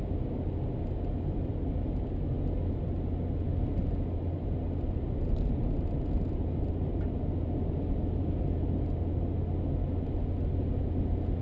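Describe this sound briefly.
Steady rumble of a car's tyres and engine heard from inside the cabin while driving.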